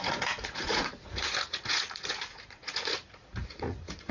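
Crinkling and rustling of cardboard and packaging as a cardboard advent calendar door is pushed open and a small wrapped item is pulled out. Irregular crackling, busiest at first and thinning out toward the end.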